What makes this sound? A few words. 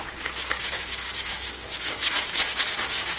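cloth rubbing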